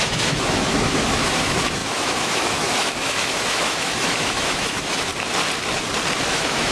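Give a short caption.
Hurricane eyewall winds and heavy rain beating on a vehicle, heard from inside it.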